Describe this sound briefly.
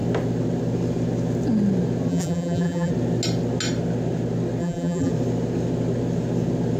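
Steady low mechanical hum in the room.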